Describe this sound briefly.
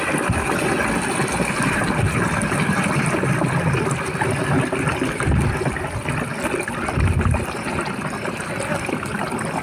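Water pouring in a steady stream from a plastic bucket into the tank of a backpack sprayer, filling it for mixing a spray. A few low thumps break in.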